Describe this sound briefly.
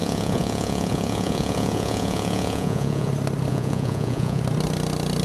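Go-kart engine running steadily, its pitch rising and falling a little as the throttle changes.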